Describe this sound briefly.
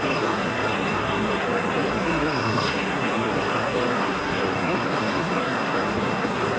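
Steady outdoor harbour background noise, an even hiss and hum, with faint thin high-pitched tones coming and going.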